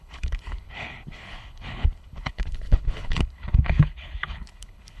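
Camera handling noise: a quick string of taps, knocks and rubbing against the microphone, with heavier low thumps, easing off near the end.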